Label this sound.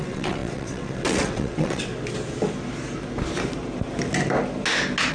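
knocks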